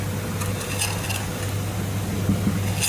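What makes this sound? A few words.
hamster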